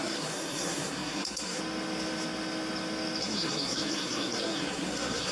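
Arc welding machine switched on and humming steadily while idle, a mains hum with several overtones. Two sharp clicks come about one and a half seconds in.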